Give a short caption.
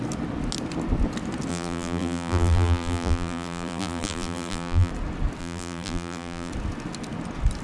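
Wood fire crackling, with many scattered sharp snaps and pops over a steady hiss.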